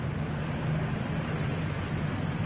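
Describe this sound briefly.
Steady low hum of an engine running, with no change in pitch, under a faint hiss of outdoor noise.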